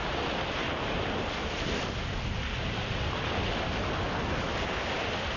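Small waves breaking and washing up a sandy beach, with wind rumbling on the microphone.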